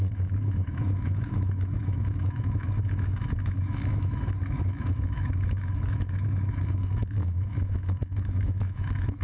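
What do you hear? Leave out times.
Wind and road rumble on a seat-post-mounted GoPro Hero 2 in its housing while the bicycle is ridden: a loud, steady low rumble.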